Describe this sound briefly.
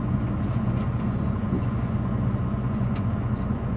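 Mercedes-Benz Citaro C2 city bus engine idling steadily at a stop, a low even hum that holds the same pitch throughout.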